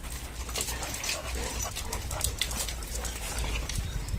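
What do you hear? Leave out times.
Dogs in rough play, scuffling on concrete, with scattered light clicks and scrapes of paws and claws throughout.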